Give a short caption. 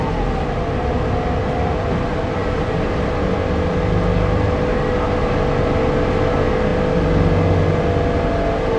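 City bus under way.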